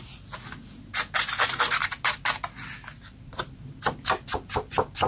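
Flat-bristled brush swept in quick short strokes across a black card panel, brushing eraser crumbs off its foiled edges. The strokes come as a string of brief, dry swishes, about three or four a second.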